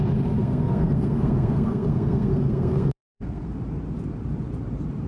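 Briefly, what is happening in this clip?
Jet airliner cabin noise: a loud, steady rumble from the engines and airflow.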